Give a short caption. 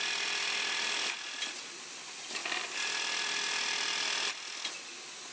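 Collating and sewing machine running in cycles.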